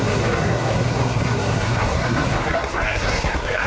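Live race sound: a low, steady engine drone that fades after about two and a half seconds, with faint voices near the end.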